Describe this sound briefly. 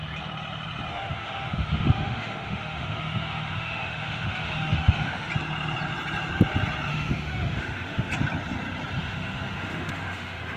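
John Deere tractor's diesel engine running steadily under load, pulling a disc plough through dry soil, with scattered knocks and clatter from the discs and clods.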